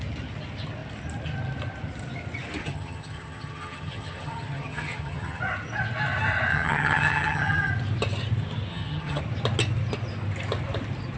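A rooster crowing, one long call about five and a half seconds in, over a steady low hum, with a few light clicks of spoons on plates.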